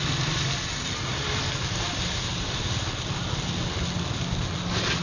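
Coconut rice batter sizzling in the cups of a hot num krok pan over charcoal, a steady hiss, with a steady low engine rumble underneath.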